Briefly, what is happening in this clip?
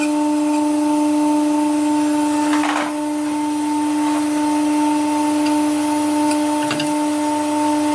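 Hydraulic press pump motor running with a steady whining hum.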